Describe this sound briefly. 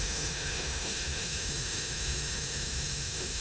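Slow-speed dental handpiece running with a polishing bur against a crown-prepped tooth on a practice model, a steady airy hiss. This is the final polishing stage that rounds the edges and smooths the prep.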